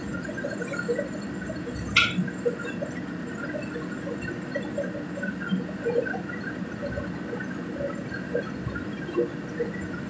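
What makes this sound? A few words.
wok ladle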